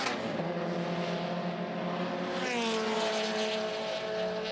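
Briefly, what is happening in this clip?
GT300 and GT86 one-make race cars passing at speed one after another. Their engine and exhaust notes swell and fall in pitch as each car goes by, about half a dozen times, with the next car's engine always audible.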